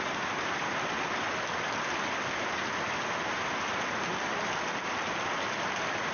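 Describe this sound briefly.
Heavy typhoon rain pouring steadily onto pavement, an unbroken hiss of rain.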